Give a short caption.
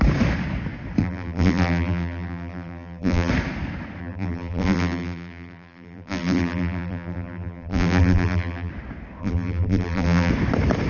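Aerial fireworks display.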